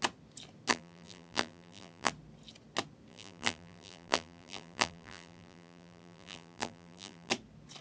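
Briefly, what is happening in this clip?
Hard plastic trading-card holders clicking against one another as a stack of cased cards is flipped through one at a time.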